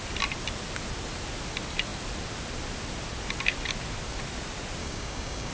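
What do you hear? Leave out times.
Steady underwater hiss picked up through an underwater camera's housing, with about a dozen sharp, faint clicks and ticks scattered at uneven intervals.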